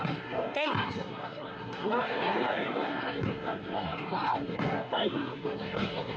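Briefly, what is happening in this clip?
Crowd of spectators talking and calling out, with several sharp smacks of the ball being struck during a rally.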